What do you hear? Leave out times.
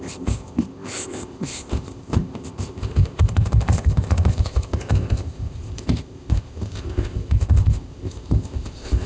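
Hands rolling a log of soft cookie dough back and forth on a marble countertop.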